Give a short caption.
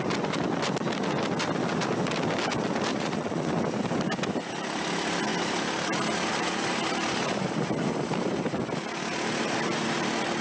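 Racing kart engine heard from on board at full throttle, with wind buffeting the microphone.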